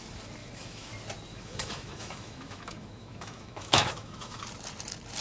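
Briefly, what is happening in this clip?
Groceries being unloaded from a shopping trolley onto a supermarket checkout belt: plastic bags rustling and items set down in short, scattered clicks.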